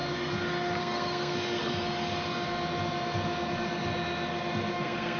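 Router in a router table running at speed together with a dust-extraction vacuum on the fence hood, a steady high whine, while a maple board's edge is fed past the bit to joint it straight for a glue joint.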